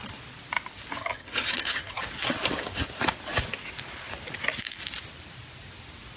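Light crinkling and high jingling in short bursts as a shiny foil fish-shaped cat toy is handled and nosed by a cat, the loudest burst about four and a half seconds in.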